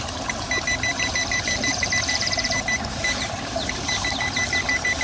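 Pro-Pointer metal-detector pinpointer beeping in a fast run of short high beeps, pausing for about a second midway and then starting again: the pinpointer is signalling metal right under the sand at its tip. The creek trickles faintly underneath.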